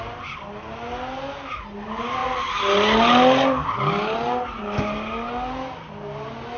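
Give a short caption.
A car engine revving hard, its pitch climbing and dropping over and over, while the tyres spin and squeal against the pavement.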